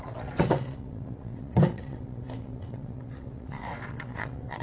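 Hard plastic monitor back cover being handled and lifted off. It knocks twice, about half a second in and again near two seconds, with lighter clicks and rubbing toward the end.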